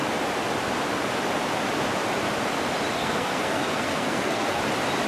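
Steady rush of a mountain stream, an even hiss of flowing water.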